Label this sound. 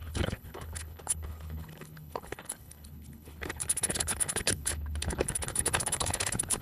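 ratchet wrench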